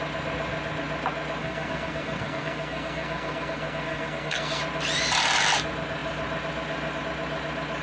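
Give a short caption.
Engine idling steadily.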